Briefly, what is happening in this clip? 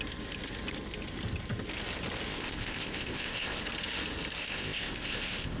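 Storm rain falling: a steady hiss with many small raindrop ticks throughout.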